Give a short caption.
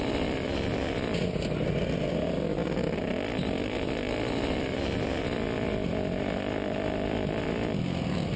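Dirt bike engine heard on board while riding a motocross track, revving up and down through the throttle and gear changes, loud and continuous.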